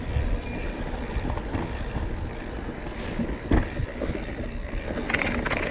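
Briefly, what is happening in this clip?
Scott Spark RC full-suspension mountain bike ridden fast down dry, dusty singletrack: tyres rolling and scraping over the dirt, chain and frame rattling with sharp knocks over bumps, and wind rushing over the action-camera microphone.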